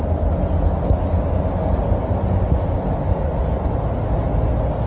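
Bus engine and road noise heard from inside the moving coach's passenger cabin: a steady low rumble. Two short knocks come about a second in and again near three seconds.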